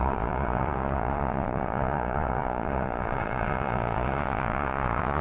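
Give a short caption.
Boeing E-4B (747-200B) on low final approach, its four GE F103 turbofans growing steadily louder with a high engine whine.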